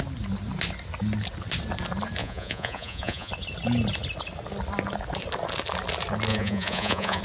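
A wide pan of beef-innard broth boiling hard over an open wood fire, with scattered pops and crackles that grow denser a little past halfway. Low, distant voices murmur underneath.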